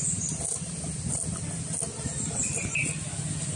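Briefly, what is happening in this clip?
Chickens clucking.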